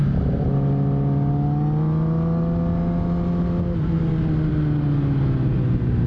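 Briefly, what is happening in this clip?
Kawasaki ZX-10R inline-four sport bike engine through an Akrapovic full exhaust, heard from on board, revving up and down over and over as the bike is ridden through a run of corners. The pitch climbs on the throttle and drops off going into bends.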